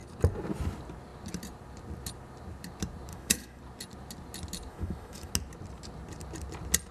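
Irregular small metallic clicks and ticks from the pivoting parts of an antique repulsion-start motor's brush-lifting mechanism as they are flicked and snapped back with a small screwdriver, the freshly lubricated parts now moving freely.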